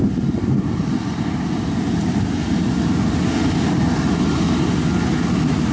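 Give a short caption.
Komatsu motor grader's diesel engine running steadily under load as its blade pushes stone and soil, with wind buffeting the microphone.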